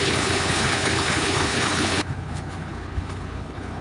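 Subaru Crosstrek flat-four engine idling with the air conditioning running, under a loud steady hiss that cuts off abruptly about two seconds in, leaving only the quieter engine sound.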